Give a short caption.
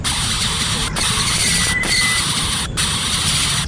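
Coucal nestlings hissing in the nest.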